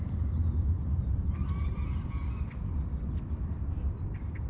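Wind buffeting the microphone in a steady low rumble. About one and a half seconds in, a waterfowl gives a honking call, and a few faint clicks come near the end.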